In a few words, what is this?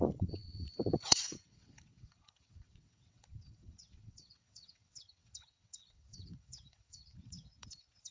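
golf club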